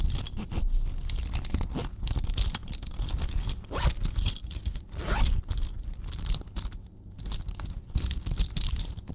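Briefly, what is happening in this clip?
Zippers on a fabric pencil pouch being pulled open and shut over and over in short, irregular strokes, with the fabric being handled, and a few brief pauses.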